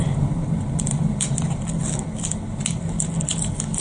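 Paper being handled as a small homemade paper sticker packet is unfolded and picked at by fingers: scattered light crackles and clicks, the sharpest about four seconds in. A faint low steady hum runs beneath.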